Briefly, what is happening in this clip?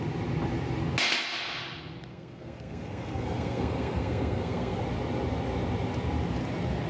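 American Standard two-piece toilet flushing, with water rushing and refilling steadily.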